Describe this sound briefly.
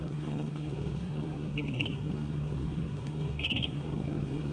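Kitten purring steadily, with a duckling peeping in short bursts of a few quick high chirps.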